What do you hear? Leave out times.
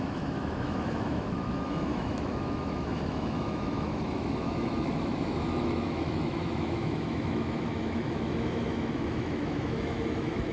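Heavy diesel engines of a telehandler and a lorry working under load as the telehandler drags the lorry, stuck in mud, out on a tow strap, with a reversing alarm beeping repeatedly.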